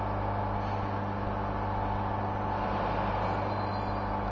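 Vibratory bowl feeder and linear track running: a steady low electromagnetic hum with a continuous rattle of small plastic medical-device parts, such as luers and caps, vibrating along the track.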